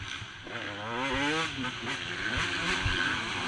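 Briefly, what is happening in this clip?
Motocross dirt bike engine revving up and down as the rider accelerates and shifts gear.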